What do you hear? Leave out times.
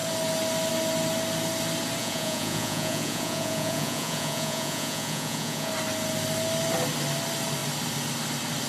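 Wheeled walking excavator's engine running steadily while the machine works.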